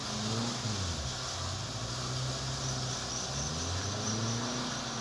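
An off-road 4x4's engine revving up and falling back twice as it churns through a deep mud hole, with the spinning wheels throwing up mud and water.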